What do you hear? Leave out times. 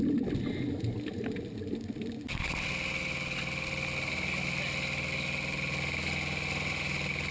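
Muffled underwater sound through a dive camera's housing.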